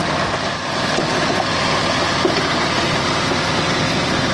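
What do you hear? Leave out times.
Ride-on mower's Briggs & Stratton Vanguard 16 hp V-twin engine running steadily.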